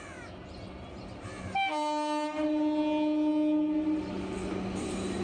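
Indian Railways WAG-7 electric locomotive approaching, its rumble building, as it sounds its horn: a brief high note a little under two seconds in, then a long lower note lasting about two seconds. The high note starts again near the end.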